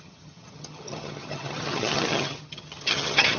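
Hand-held camera handling noise: a soft rustling that swells in the middle, then a few sharp clicks near the end.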